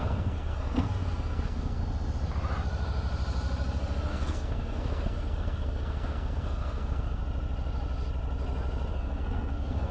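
Kawasaki VN1500 V-twin engine running steadily at low revs as the motorcycle rolls slowly away, with a fast, even beat of firing pulses.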